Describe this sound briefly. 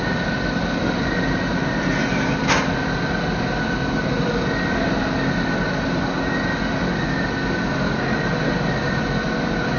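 Automatic brake lining hot press line with its robot arm running: a steady machine drone with constant high whining tones.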